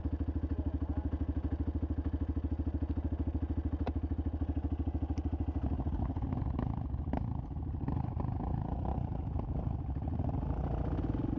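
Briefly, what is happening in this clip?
Single-cylinder ATV engine idling steadily.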